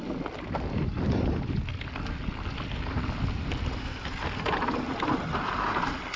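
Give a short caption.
Wind buffeting a GoPro microphone as a Kona Honzo CR carbon hardtail mountain bike descends a dirt trail at speed, a deep, steady rumble mixed with tyre noise on the dirt and scattered knocks from the bike.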